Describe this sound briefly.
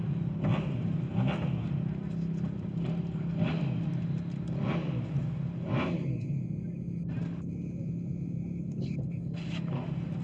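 An engine idling steadily, a low even hum, with faint voices now and then.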